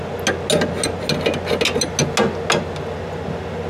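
Steel wrench clicking against the nut of a braided supply line as it is tightened onto a shut-off valve: a string of about ten irregular metallic clicks and taps, ending a little before the last second.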